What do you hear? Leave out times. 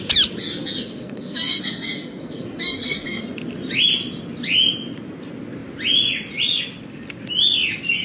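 Bird chirping and squawking in quick series of short, high calls throughout, with a few sharp clicks.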